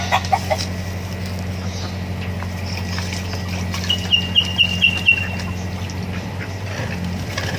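Domestic chickens clucking: a quick run of clucks just after the start, then a row of five short, high, sharp calls about halfway through. A steady low hum runs underneath.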